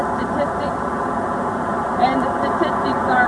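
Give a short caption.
Indistinct voices over a steady, dense background hum, with no clear words.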